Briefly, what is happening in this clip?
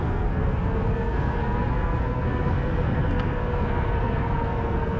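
Electric bike motor whining, its pitch following the bike's speed.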